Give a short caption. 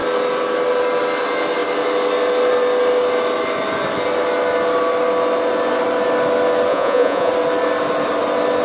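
WEINIG four-sided planer-moulder running with no wood being fed, its spindle motors and cutter heads giving a steady multi-toned whine.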